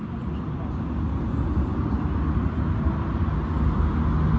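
Low rumble of road traffic, with a steady engine hum growing louder near the end.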